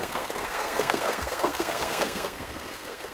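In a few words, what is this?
wading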